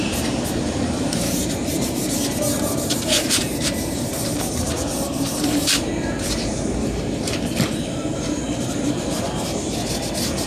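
Soft rubbing and scratching of a tissue wiped with alcohol over the plastic and circuit board inside an opened laptop, cleaning off sticky spilled oil. A few sharp clicks from the laptop parts being handled, the loudest about five and a half seconds in.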